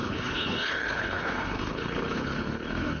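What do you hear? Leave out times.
Motorcycle engine running at low speed through a U-turn, with steady road noise.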